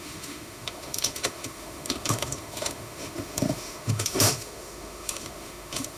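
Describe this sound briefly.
Irregular small clicks and taps of hard plastic and metal as the Poqet PC palmtop's case is handled and worked on with a small screwdriver, with a few sharper clicks.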